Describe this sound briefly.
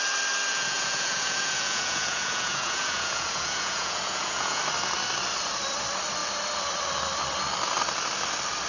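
DeWalt battery-powered chainsaw with a new chain cutting through a log. The motor's whine dips and wavers as the chain bites.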